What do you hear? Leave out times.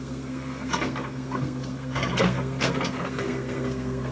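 JCB 3DX backhoe loader's diesel engine running steadily as it digs soil and loads it into a tractor trolley.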